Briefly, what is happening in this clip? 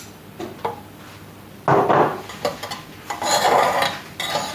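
Metal spoon stirring and scraping inside a small saucepan of melted beeswax mixture, in a series of rubbing strokes, the first one the loudest. A couple of light clicks come just before.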